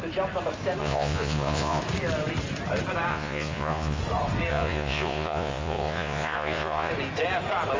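A field of racehorses galloping past on turf, their hoofbeats heaviest in the first half, under steady untranscribed voices.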